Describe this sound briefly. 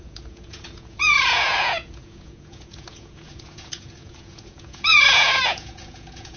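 Baby parrot giving food-begging calls while being spoon-fed dal.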